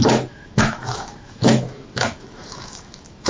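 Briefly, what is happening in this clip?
Rubber hand roller worked back and forth over a sheet of paper.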